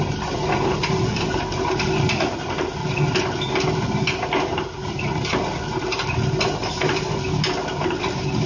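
Hand-turned stone quern (chakki) grinding whole pulses into split dal: the upper millstone, pushed round by its wooden peg handle, rasps and rumbles over the lower stone, swelling about once a second with each turn, with scattered sharp clicks.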